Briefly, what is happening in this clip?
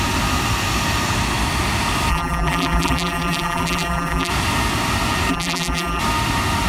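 Rolls-Royce Trent 895 three-shaft turbofan on a Boeing 777 running on the ground: a loud, steady rush with a high fan whine on top.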